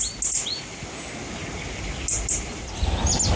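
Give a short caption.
Small birds chirping in short runs of quick, high notes.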